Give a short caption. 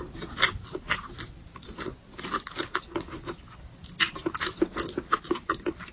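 Close-miked chewing of braised pork humba and rice: a steady run of short, wet mouth clicks and smacks.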